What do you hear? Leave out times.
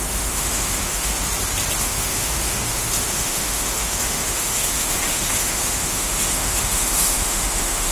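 Torrential rain falling steadily: a dense, even hiss with many small sharp taps of drops through it.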